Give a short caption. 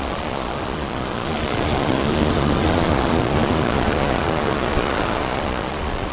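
Small Mediterranean waves breaking and washing up a sandy shore.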